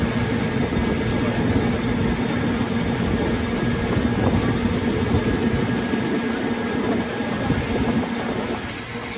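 Harbour Hopper amphibious tour vehicle (a LARC-V) running steadily as it carries its passengers, its engine a constant low drone, dropping a little in level near the end.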